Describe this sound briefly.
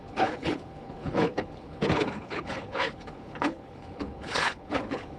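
Hand work on sheet-metal body parts.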